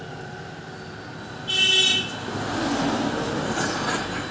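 A short, high-pitched vehicle horn toot about two seconds in, followed by the low rumble of passing traffic.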